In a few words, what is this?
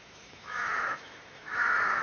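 crow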